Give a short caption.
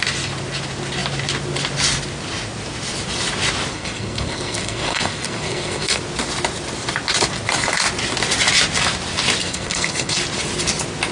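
Origami paper being folded and creased by hand.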